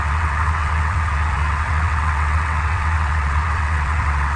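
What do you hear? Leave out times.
Steady low hum with a hiss above it, both cutting off suddenly.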